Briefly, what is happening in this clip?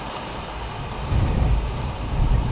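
Wind buffeting the microphone in uneven gusts, over the steady wash of surf breaking on rocks.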